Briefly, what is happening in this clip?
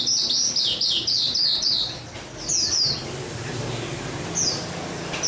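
Caged songbird singing.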